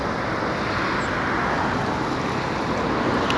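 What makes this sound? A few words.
inline skates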